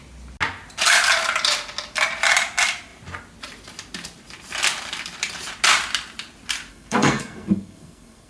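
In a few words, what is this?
drink making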